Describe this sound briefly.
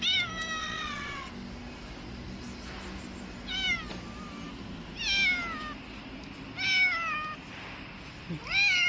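A hungry orange-and-white street cat meowing for food: about six separate meows, each falling in pitch, the first the longest and the last short and faint.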